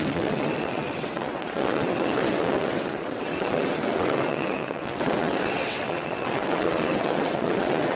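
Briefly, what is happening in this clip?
New Year's fireworks going off densely: continuous crackling and banging of many firecrackers and rockets.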